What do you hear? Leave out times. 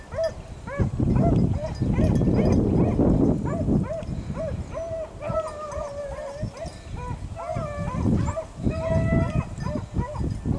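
Beagle rabbit hounds baying on a rabbit's track.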